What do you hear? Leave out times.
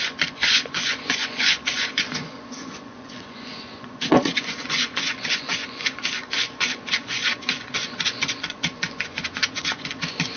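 Rubber spatula scraping and cutting through a dry, crumbly flour-and-butter dough in a small plastic bowl, in quick repeated strokes with two short pauses.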